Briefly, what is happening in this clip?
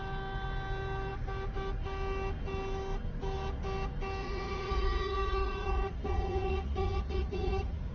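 Car horns honking from passing traffic.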